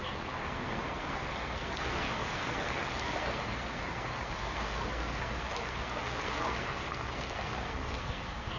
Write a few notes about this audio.
Sound of the waves, Waves and tides, Zoom H2n MS +XY